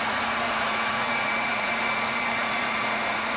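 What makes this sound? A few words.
blower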